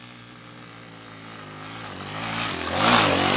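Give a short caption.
Two off-road motorcycles passing close by one after the other, each engine note growing louder as it approaches and fading as it goes.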